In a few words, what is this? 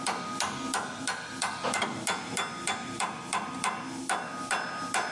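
hammer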